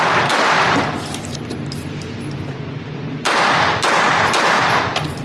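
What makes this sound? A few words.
pistol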